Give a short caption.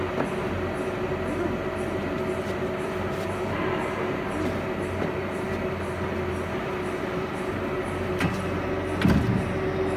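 Hydraulic four-column die cutting press running with a steady hum from its hydraulic pump and motor, with a few sharp knocks during cutting and handling of the die on the bed.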